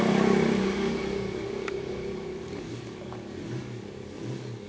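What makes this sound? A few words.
vehicle engine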